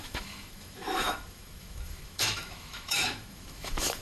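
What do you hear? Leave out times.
Irregular light knocks, clicks and rustles of close handling noise as a GoPro and a dangled ribbon are swung about near the floor and a cat paws at them.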